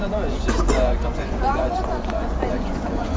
Old Town, Klausenburg, Rumänien - Cluj - Napoca - Piata Muzeuli - Market
At the the Piata Muzeuli on a warm and sunny spring day. The last sounds of the church bell and people on the street talking in different languages. Nearby a small market with people selling traditional first of march flowers.
soundmap Cluj- topographic field recordings and social ambiences